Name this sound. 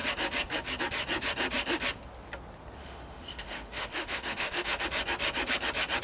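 hand saw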